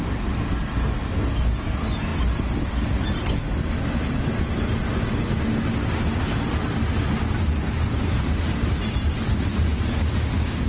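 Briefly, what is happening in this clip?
Freight train tank cars rolling past close by: a steady rumble and clatter of steel wheels on the rails.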